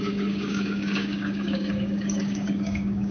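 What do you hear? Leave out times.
Water poured from a glass pitcher into a fruit-infuser water bottle, a faint trickle and splash as the bottle fills, over a steady low hum.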